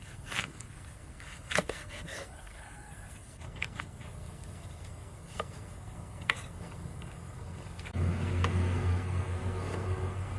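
Cleaver chopping onion on a wooden chopping board: sharp, separate knocks every second or so. About eight seconds in, a louder steady noise with a low hum comes in and continues.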